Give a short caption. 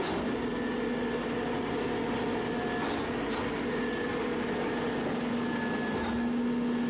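Rear-loader garbage truck's hydraulic cart tipper lifting a wheeled cart and dumping it upside down into the hopper: a steady engine-and-hydraulic-pump hum with scattered knocks and rattles of the cart and falling trash.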